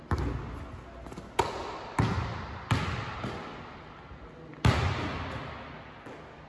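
Basketball bouncing hard on a hardwood gym floor: five separate bounces over about five seconds, the last near the end. Each bounce rings on in the gym's echo.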